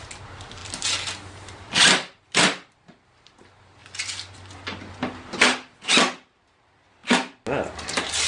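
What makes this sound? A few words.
plastic film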